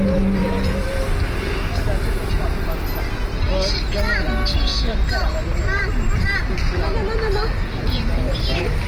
Dalian Road, Hongkou District - At the junction
At the junction, Traffic Sound, Saxophones, Merchandising voice, Binaural recording, Zoom H6+ Soundman OKM II